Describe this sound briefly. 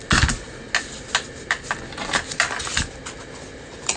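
Paper and ribbon handling: cardstock and ribbon rustling and brushing as they are wrapped.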